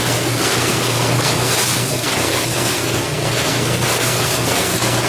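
Large plastic tarp rustling and crackling in uneven bursts as it is shaken out and spread over freshly cast concrete pavers, with a steady low hum underneath.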